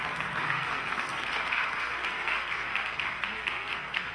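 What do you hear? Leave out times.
Audience applauding.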